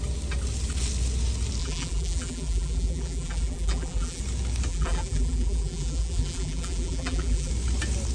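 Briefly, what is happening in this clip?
Pork belly sizzling as it fries on a hot grill plate, with short clicks and scrapes of a cooking utensil turning it.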